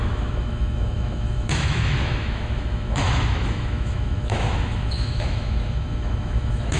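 Volleyball play in a large echoing gym: a ball being served and struck, with three sharp smacks about one and a half, four and a half and six and a half seconds in over a steady low room rumble. The sound cuts off suddenly shortly before the end.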